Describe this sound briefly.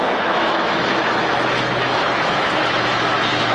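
Airbus A400M's four Europrop TP400 turboprop engines running loud and steady as the transport aircraft flies low overhead.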